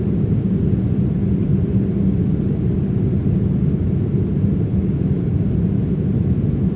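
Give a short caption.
Steady in-flight cabin noise inside a Boeing 787-10 airliner: an even, low rush of airflow and engine drone with a thin hiss above it, unchanging throughout.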